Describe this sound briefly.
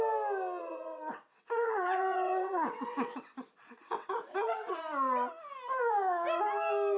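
Dog howling: a string of long howls, most sliding down in pitch, split by short breaths.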